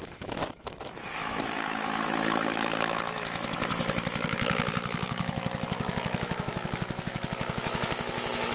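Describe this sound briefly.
Two-bladed helicopter rotor chopping in a fast, even beat at close range as the helicopter lifts off and flies away.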